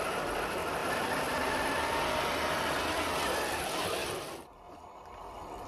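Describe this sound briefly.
A 1/10-scale RC crawler's brushed 550 electric motor and gearbox whirring under load, its pitch rising and falling, as the mud-caked tyres spin and churn through sticky mud.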